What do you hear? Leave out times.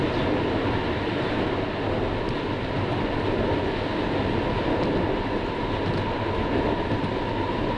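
Sapporo Municipal Subway Namboku Line train running on its rubber tyres, heard from inside the car: a steady rumble and hum.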